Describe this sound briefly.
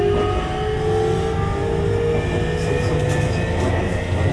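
Sotetsu 20000 series electric train heard from inside the car: the Hitachi SiC-VVVF inverter whines in several tones that rise slowly in pitch as the train picks up speed, over a steady rumble of wheels on rail.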